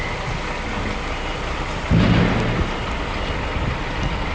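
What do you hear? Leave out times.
Scania G420 truck's diesel engine idling steadily.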